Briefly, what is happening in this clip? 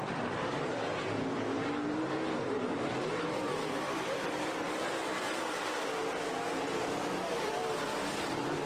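A field of UMP dirt modified race cars' V8 engines running together at racing speed. They make a steady, blended drone of many engines whose pitch wavers up and down as the cars go around the oval.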